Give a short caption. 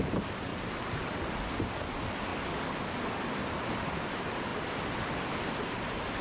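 Loud, steady rush of river whitewater as the boat runs through a rapid.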